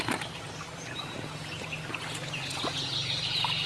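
Shallow creek water trickling over stones, a steady watery hiss. A few sharp clicks at the very start, as a plastic action figure knocks into a plastic basket.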